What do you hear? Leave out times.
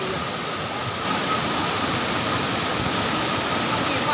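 A flooded river in spate, thick with mud, sand and stones, rushing past steadily at close range.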